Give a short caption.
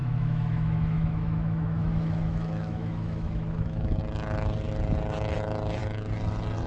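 Race car engines running along a mountain road, a steady engine note that grows louder as the cars come nearer.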